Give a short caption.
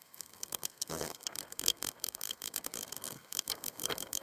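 Steel chisel pushed by hand and levered in a timber post's mortise, paring and breaking out wood fibres: rapid crackling and splintering clicks with scraping, coming in spurts.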